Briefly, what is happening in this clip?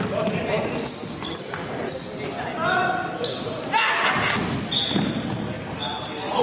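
Indoor basketball game: the ball bouncing on the court with players' indistinct voices and calls, echoing in a large gym hall.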